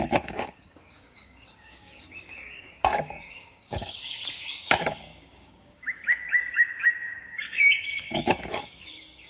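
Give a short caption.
Small birds chirping and trilling in repeated short phrases, with scattered sharp clicks and taps from small wooden sticks and parts being handled.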